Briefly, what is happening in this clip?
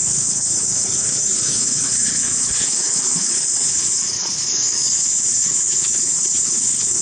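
Insect chorus.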